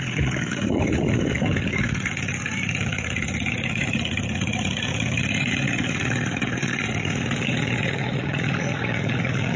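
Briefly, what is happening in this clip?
Garden pulling tractor engine running steadily.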